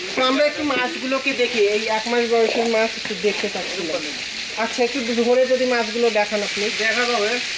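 Crackling, sizzling splash of water in a densely stocked, aerated biofloc fish tank, with fish stirring at the surface and water from a bucket. People talk over it, loudest in two stretches about a second and four and a half seconds in.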